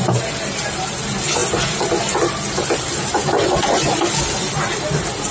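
A spatula stirring thick spinach paste into sizzling masala in a frying pan: short scraping and tapping strokes against the pan over a faint steady sizzle, with two sharp knocks just after the start.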